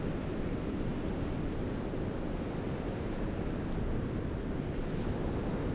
Sagunto, Valencia, España - Windy Beach
Windy Beach recording